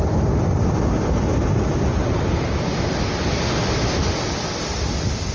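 Sea surf breaking and washing up a sandy beach. The hiss of the wash swells about halfway through, with wind buffeting the microphone underneath.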